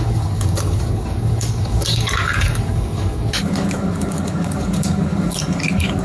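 Two eggs being cracked against a mixing bowl: a few light taps and clicks of shell, and the raw eggs dropping wetly into the bowl.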